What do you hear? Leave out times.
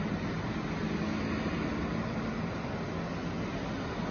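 Road traffic on a multi-lane road.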